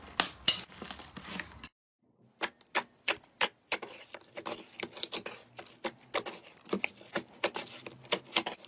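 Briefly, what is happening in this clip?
Slime squeezed and kneaded by hands, a dense run of crackling and popping.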